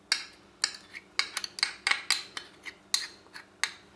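Metal spoon clinking and scraping against a small ceramic ramekin while scooping out curry paste, a dozen or so irregular sharp taps.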